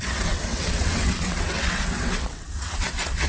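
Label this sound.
brake drum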